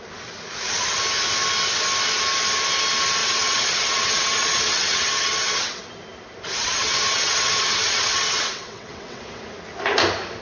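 Handheld power drill boring holes into white oak bullnose flooring, running steadily in two runs with a short pause between. A short, sharp sound comes near the end.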